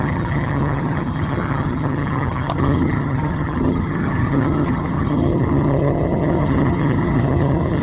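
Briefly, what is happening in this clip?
Off-road motorcycle engine running continuously while being ridden, its note rising and falling with the throttle. A few sharp ticks or knocks cut through it.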